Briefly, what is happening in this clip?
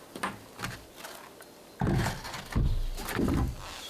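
Wooden boards being dropped and laid down on a wooden deck.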